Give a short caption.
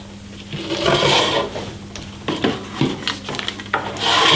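Folded paper slips rustling and crinkling as hands draw them from a clear plastic jar and unfold them, with small taps and clicks against the jar and table.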